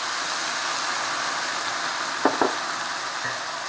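Chicken breast and diced vegetables sizzling steadily in a hot frying pan as red wine is poured in. Two quick light knocks come about two and a half seconds in.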